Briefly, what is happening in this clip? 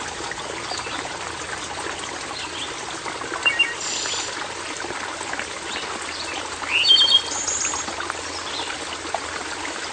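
Shallow, rocky creek trickling steadily.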